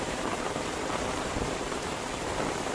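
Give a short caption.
Steady, heavy rain falling: a dense, even hiss of drops with no break or change.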